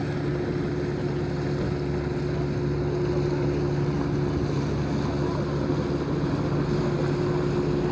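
A boat's engine running with a steady, even hum, over a constant rushing background noise.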